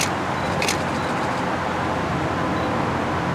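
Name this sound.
car engine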